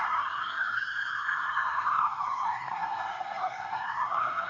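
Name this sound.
siren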